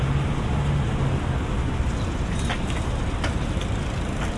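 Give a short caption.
Steady city street noise: traffic rumble under a continuous hiss.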